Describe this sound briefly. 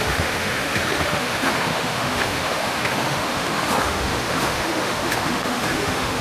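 A stream rushing and splashing steadily.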